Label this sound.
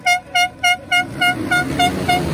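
horn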